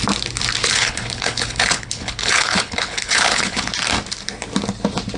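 Crinkling and rustling of a scrapbook paper pad and its wrapping being handled: an irregular run of crackles with a few sharper snaps.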